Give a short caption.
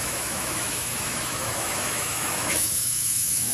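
Spray foam gun spraying foam insulation into wooden floor framing.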